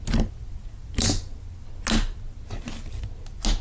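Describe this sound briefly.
A hand squeezing and kneading a thick slime.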